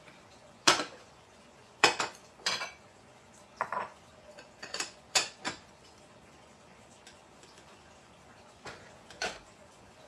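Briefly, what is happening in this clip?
Dishes clinking and clattering as a plate is taken out of a kitchen cupboard.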